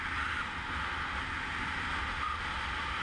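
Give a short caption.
Steady rush of freefall airflow over a helmet camera's microphone during a wingsuit flight, with faint wavering whistles.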